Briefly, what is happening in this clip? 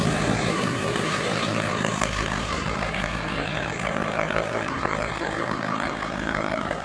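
An electric microlight trike's motor and propeller going to full power for takeoff.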